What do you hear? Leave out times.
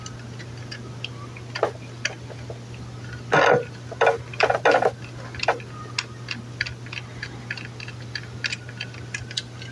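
Small plastic and metal parts of a toy train engine being handled and taken apart on a desk: scattered clicks and taps.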